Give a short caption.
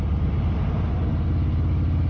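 Harley-Davidson Fat Boy Lo's V-twin engine running steadily on the road, its pitch shifting a few times as the speed changes.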